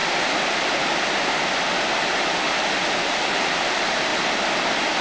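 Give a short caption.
White water of a river waterfall rushing steadily.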